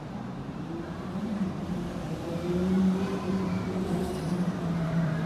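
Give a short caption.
A rubber-tyred Bombardier light rail vehicle running through the station with a motor whine.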